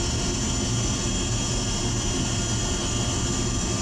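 Steady low droning hum with hiss, unchanging throughout, with no distinct knocks or clicks.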